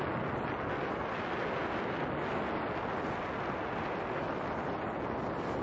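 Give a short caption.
Steady wind noise buffeting the microphone aboard a moving sightseeing boat, mixed with the boat's running noise and the sea, unchanging throughout.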